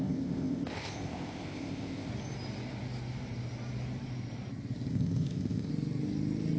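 A motor vehicle engine running steadily with a low hum, a little louder from about five seconds in.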